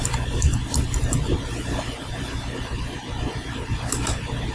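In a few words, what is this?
clicks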